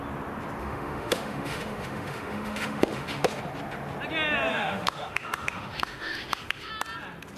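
Soft tennis rackets striking the rubber ball during a rally: several sharp pops a second or two apart, with a quicker run of pops and knocks in the second half, over voices.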